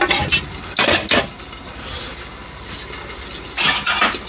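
Metal pan lid lifted off a frying pan and set down on another pot, with a ladle clinking against the pan. The clattering comes in three short spells: just after the start, about a second in, and near the end.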